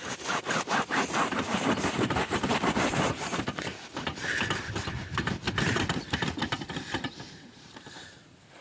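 Irregular scraping and rustling close to the microphone, with many small clicks, dying away about a second and a half before the end.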